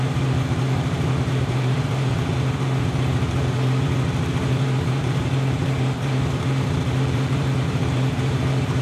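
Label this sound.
car engine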